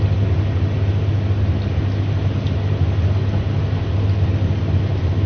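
Pot of soy-based lo-sui braising liquid simmering with beef shank in it: a steady bubbling hiss over a steady low hum.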